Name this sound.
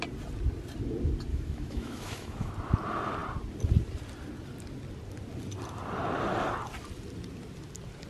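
blowing on embers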